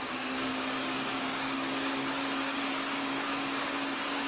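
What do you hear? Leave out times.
A few clicks and knocks.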